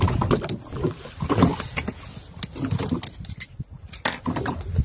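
Knife blade scraping and prying barnacles off a young sea turtle's shell, heard as a run of sharp clicks and scratches.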